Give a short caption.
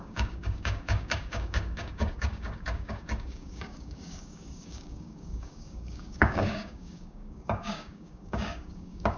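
Chef's knife chopping garlic on a wooden cutting board.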